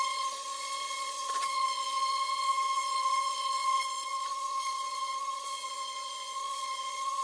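Corded random orbital sander running steadily against a wooden board, giving a steady high-pitched whine.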